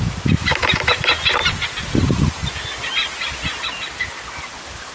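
Birds calling: a quick burst of rapid, sharp calls about a second in, then scattered faint chirps, with a few low thuds early on.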